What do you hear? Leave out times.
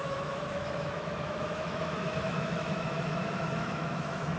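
Sapporo Subway 8000 series train pulling out of the station: its traction motors whine, rising steadily in pitch as it accelerates, over the steady low rumble of the rubber-tyred cars rolling past.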